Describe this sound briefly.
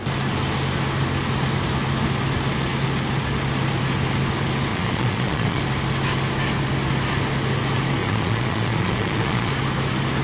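San Diego Trolley light-rail cars running by on street track.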